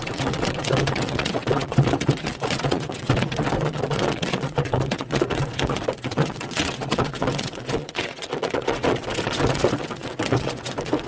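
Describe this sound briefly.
Hail hitting a car's roof and windshield, heard from inside the cabin: a dense, steady patter of many small impacts.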